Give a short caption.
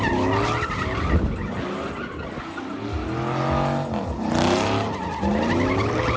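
Car engines revving hard, their pitch rising and falling over and over, while tires squeal and spin.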